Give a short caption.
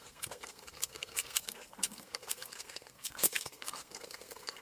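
Close-miked ASMR eating: a person chewing and smacking, with a dense run of sharp wet mouth clicks and crackles throughout.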